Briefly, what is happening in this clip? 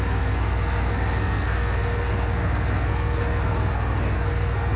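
KiHa 122 series diesel railcar idling at the platform: a steady low engine rumble with faint steady hums above it.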